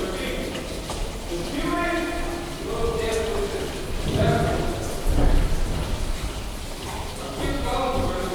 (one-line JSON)
{"title": "Utena, Lithuania, in a cellar of cultural center", "date": "2012-07-18 15:30:00", "description": "in a cellar of cultural center, rain ouside and builders above...", "latitude": "55.51", "longitude": "25.60", "altitude": "110", "timezone": "Europe/Vilnius"}